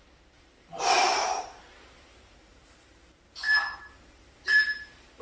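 A man's forceful breaths during roll-up sit-ups: four loud exhalations, two longer and two short, each timed to the effort of curling up.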